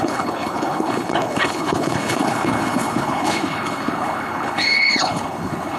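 Hoofbeats of a young feathered draft horse moving loose on a dirt arena: irregular soft thuds and a few sharp strikes, loudest in the first half. About four and a half seconds in there is one short, high-pitched call that holds and then drops.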